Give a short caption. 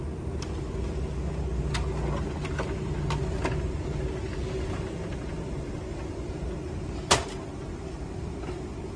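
Plastic parts of a Canon inkjet all-in-one printer being handled: a few short clicks and knocks as the scanner unit is moved and the top cover is lowered, over a steady low hum.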